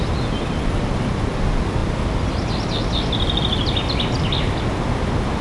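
A small songbird sings one short phrase about two and a half seconds in: a few quick high notes, a rapid trill, then some closing notes. It sits over a steady faint background hiss.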